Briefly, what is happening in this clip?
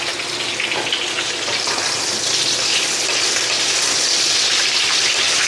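Sliced potatoes, okra, ridge gourd and pointed gourd sizzling as they fry in hot oil in a non-stick wok, stirred with a wooden spatula.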